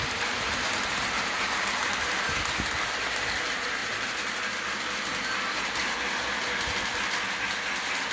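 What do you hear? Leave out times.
Electric model train running on the layout's track: a steady running noise of the cars' wheels on the rails and the locomotive's motor, at an even level throughout.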